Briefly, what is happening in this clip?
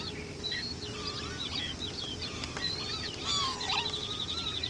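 A chorus of wetland birds calling at once.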